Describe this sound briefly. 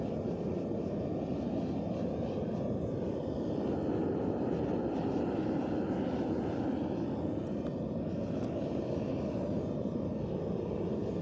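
Propane burner firing a homemade bucket foundry furnace: a loud, steady rushing roar of gas flame.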